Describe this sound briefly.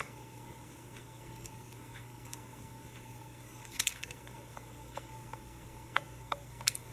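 Diecast and plastic toy trams and buses handled on a tabletop: scattered light clicks and knocks as a model tram is turned over in the hands and set down among the others.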